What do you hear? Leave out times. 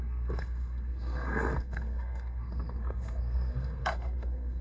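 Scattered sharp clicks and taps of a screwdriver and fingers on hard plastic as the latch of a wiring connector in a car's steering-wheel hub is pried at, four clicks louder than the rest.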